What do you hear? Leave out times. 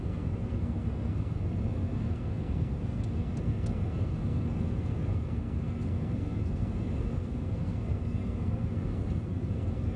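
Airliner cabin noise at cruise, heard from a window seat beside the wing-mounted jet engine: a steady drone of engine and rushing air.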